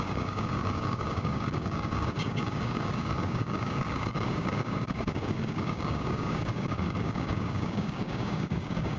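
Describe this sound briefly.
Motorcycle engine running steadily while riding at road speed, mixed with a constant rush of wind and road noise.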